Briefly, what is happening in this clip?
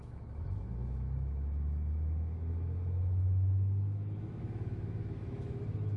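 Cummins ISC diesel engine of a 2001 New Flyer D30LF transit bus, heard from inside the bus.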